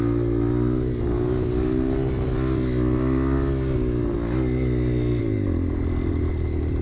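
Dirt bike engine running hard under throttle as the rider pops the clutch and lifts the front wheel into a wheelie. The pitch wavers slightly and drops a little about five and a half seconds in as the throttle eases.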